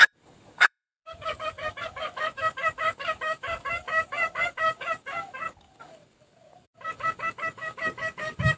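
Junglefowl lure call: two short, sharp calls near the start, then a rapid run of pitched clucks, about six a second, for some four seconds. After a brief pause a second run of clucks follows.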